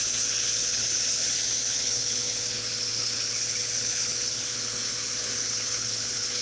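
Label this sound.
truck engine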